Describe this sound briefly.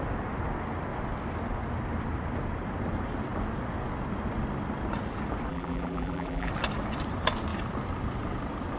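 Steady outdoor city ambience: a constant rumble of road traffic in the distance.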